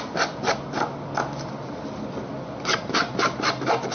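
Distress ink pad swiped along the edges of a sheet of patterned paper to ink them. Each swipe is a short scratchy rub, about three or four a second, in a run at the start and another near the end, with a pause of about a second and a half between.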